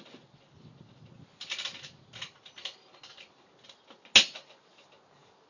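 Metal lid and stacked steel sections of a ProQ bullet smoker being handled: a few soft knocks and scrapes, then a sharp metallic clank about four seconds in.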